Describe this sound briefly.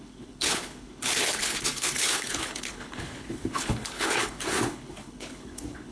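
A sharp click.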